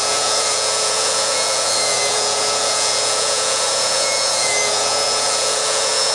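Electric miter saw running at speed with a steady whine, its blade slicing through a green bell pepper and the wooden stick inside it.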